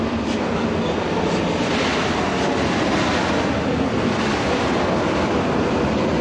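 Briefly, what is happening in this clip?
A vehicle driving through a long rock-cut tunnel: a steady, loud rushing of road and wind noise, crossed by repeated downward-sweeping swishes.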